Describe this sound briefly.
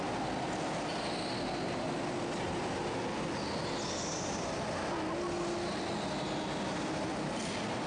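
Several go-karts running laps of an indoor track, their engines a steady loud drone in a large hall, with wavering engine notes as they accelerate and brake.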